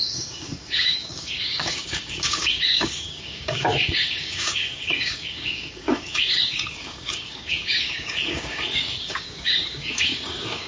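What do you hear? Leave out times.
Forest birds chirping and calling, over a faint steady high tone, with scattered small clicks and knocks.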